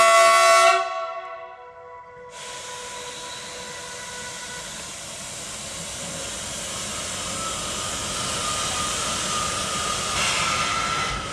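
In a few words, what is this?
electric locomotive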